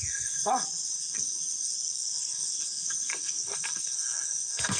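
Steady high-pitched drone of insects in the forest, with a short voiced call about a second in and a single sharp knock near the end.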